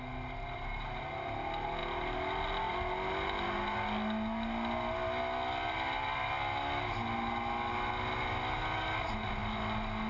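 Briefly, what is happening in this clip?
Ferrari 458 Challenge's naturally aspirated 4.5-litre V8 heard from inside the cabin at full race pace, revs climbing and stepping back with each gear change.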